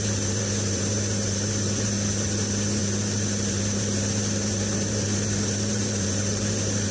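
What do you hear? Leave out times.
Lockheed C-130J turboprop engines and six-bladed propellers heard from inside the cabin: a steady, loud drone with a constant low hum and a high whine.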